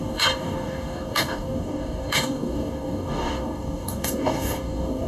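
Spoon clicking lightly against a ceramic plate while eating: about five short, sharp clicks spaced roughly a second apart, over a faint steady hum.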